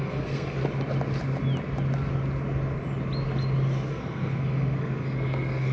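A steady low mechanical hum with outdoor noise over it, and a few faint high chirps.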